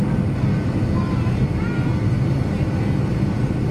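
Steady low rumble of a jet airliner's engines heard from inside the passenger cabin while the plane taxis, with faint passenger voices under it.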